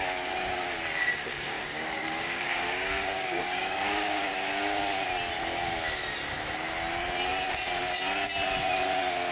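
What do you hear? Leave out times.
Airport crash tender's engine running hard to drive its water cannon.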